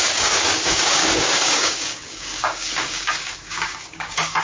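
Plastic bag rustling and crinkling as chopped fresh herbs are taken out and sprinkled onto a baking tray. The rustle is louder for about the first two seconds, then fades to faint scattered crinkles and ticks.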